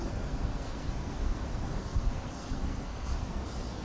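Outdoor ambience: wind buffeting the camera microphone as an uneven low rumble, with a few faint bird chirps.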